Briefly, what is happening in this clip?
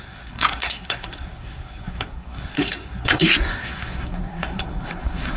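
A run of sharp metallic clinks and knocks, like keys and small metal parts being handled.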